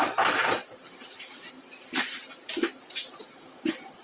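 A short rush of noise lasting under a second, then four light, separate clinks of kitchenware being handled.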